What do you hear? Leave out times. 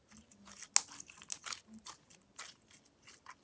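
Homemade glue slime being squeezed and kneaded between fingers, giving irregular sticky clicks, pops and squelches.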